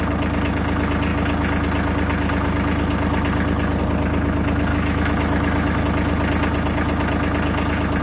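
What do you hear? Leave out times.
A 1986 Ford farm tractor's engine idling steadily.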